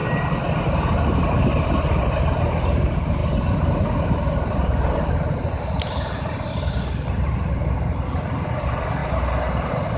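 Heavy-haul tractor truck engines running at low speed, with the multi-axle trailers of an oversize load and passing cars adding a steady low drone. A single sharp click comes about six seconds in.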